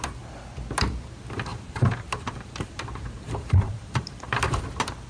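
Irregular clicks and knocks of hands handling cables and plastic and metal parts inside a desktop PC case, the loudest knock a little before three and a half seconds in.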